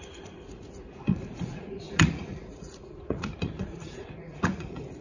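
A few sharp knocks and clicks from hands handling things at a kitchen counter, the loudest about two seconds in, over a faint steady hum.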